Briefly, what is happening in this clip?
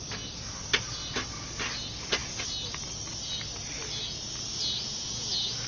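Chorus of insects chirping high-pitched in a steady, pulsing rhythm.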